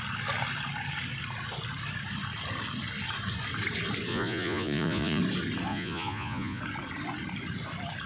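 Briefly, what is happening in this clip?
Water splashing and sloshing in a metal basin as hands scrub and rinse a pig's head, over a steady hiss of running water.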